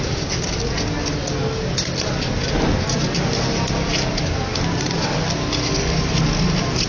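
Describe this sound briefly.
Sheet of origami paper crinkling and crackling in irregular small clicks as fingers fold and pinch creases into it, over a steady low hum.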